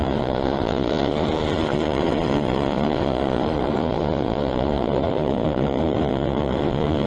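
Steady wash of ocean surf breaking over a rocky shore ledge, mixed with wind on the microphone.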